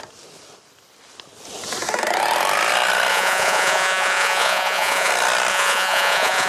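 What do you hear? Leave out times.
Battery-powered electric tea harvesting machine running as it shears tea shoots, in three long spells with short stops between them.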